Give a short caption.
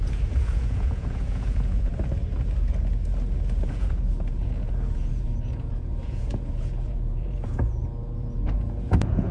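Outdoor street noise: a steady low rumble with scattered short knocks and clicks.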